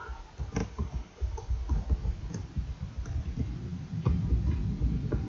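Typing on a computer keyboard: irregular, quick key clicks.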